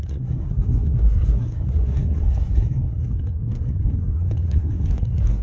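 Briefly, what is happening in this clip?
Steady low rumble of a car driving on a sand-strewn desert road, its tyre and wind noise, with a few short knocks as it goes.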